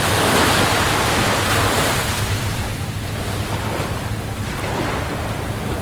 Brooklyn, NY, USA - Coney Island Creek Park 2
Coney Island Creek Park.
Zoom H4n